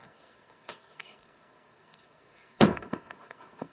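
A faint click about a second in, then a sharp, loud knock about three seconds in followed by a few quick, lighter taps and clicks.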